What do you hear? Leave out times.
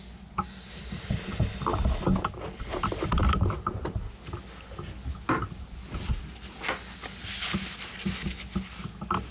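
Paper towel rubbing and wiping ink off a stippled horn surface.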